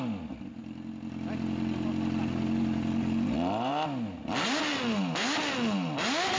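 Yamaha XJ6's 600 cc inline-four running through an aftermarket slip-on exhaust: a rev falls back to idle at the start, it idles steadily for about three seconds, then is blipped up and down four times in quick succession, the fourth rev held briefly before dropping.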